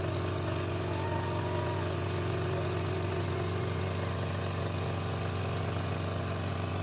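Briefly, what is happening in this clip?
Chopper motorcycle engine held at a steady, unchanging speed during a burnout, the rear tyre spinning in place and throwing thick smoke. It runs loud and even, with no rises or drops in revs.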